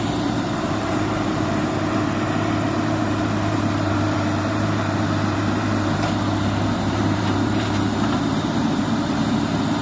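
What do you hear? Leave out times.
Heavy diesel machinery running steadily, from a long-arm Hitachi EX120 excavator working beside a combine harvester stuck in a rice paddy, with a deep, even engine drone.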